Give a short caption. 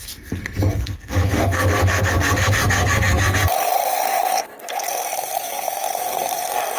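Abrasive paper rubbed back and forth across the steel muzzle face of a muzzleloader barrel, wet-sanding it flat.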